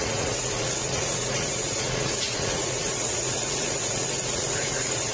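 Steady hiss with a faint low hum underneath and no distinct knocks or clicks.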